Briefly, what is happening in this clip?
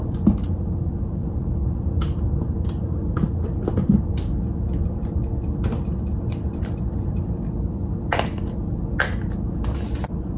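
Seasoning shakers handled over a glass mixing bowl.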